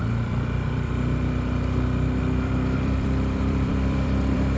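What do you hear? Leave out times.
Outboard motor pushing an inflatable boat, running steadily and speeding up, growing louder with a slight rise in pitch over the run.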